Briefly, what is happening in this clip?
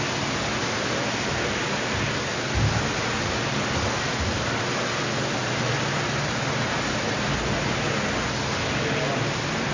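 Pressure-washer wand spraying a jet of water onto a soaked, soapy rug.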